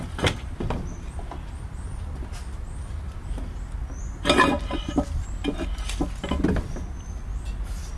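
Outdoor background with a steady low rumble and faint short high chirps, broken by a few sharp clicks and knocks and a brief harsh, louder sound about four seconds in.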